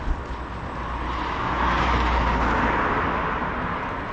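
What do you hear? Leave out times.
A car driving past on the road.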